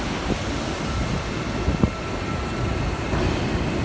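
R68A New York subway train rolling slowly along the platform: a steady low rumble of wheels on rail with a faint motor whine, and a single sharp clack about two seconds in.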